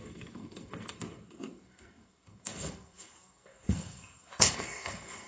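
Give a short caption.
Scattered clicks, taps and rustles of stiff electrical cable being folded into a plastic box and a wall receptacle being pushed in and fitted, in a small room.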